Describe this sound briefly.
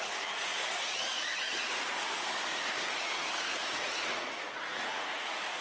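Electric brushless 1/8-scale RC off-road buggies, among them a Bergonzoni R1, racing on a dirt track: steady motor and drivetrain noise mixed with tyres on loose dirt, running without a break.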